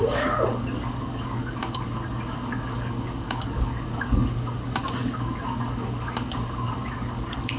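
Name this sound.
clicking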